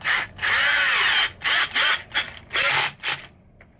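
A MIKASO 12 V cordless drill driver driving a one-inch screw into hardwood, run in a series of short trigger bursts with one longer run about a second in, its motor pitch sagging under load and picking up again. The motor stops shortly before the end.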